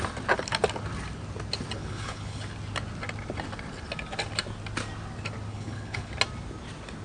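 Irregular small clicks and taps of a coiled cable and wires being pushed into the plastic head housing of a trolling motor by hand, over a faint steady low hum.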